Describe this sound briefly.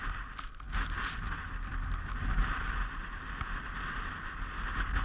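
Sled runners sliding over a packed-snow toboggan run: a steady hiss over a low rumble.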